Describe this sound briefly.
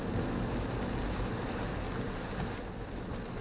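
Steady road noise heard inside a car's cabin on a wet road: tyres hissing through rainwater over a low drone from the engine and drivetrain.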